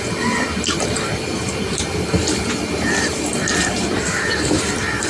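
Fingers mixing rice with curry on a metal plate: wet, sticky squishing with a few sharp clicks of fingertips against the plate.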